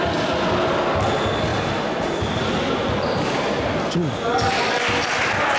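Basketball bounced on a hardwood court floor, with a steady background of voices and chatter in the gym.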